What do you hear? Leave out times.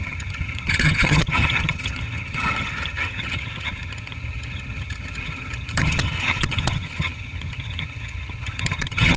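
Mountain bike riding fast down a rough, stony dirt trail: a constant rattle and rumble of tyres and frame, broken by repeated sharp knocks as the wheels strike rocks and bumps.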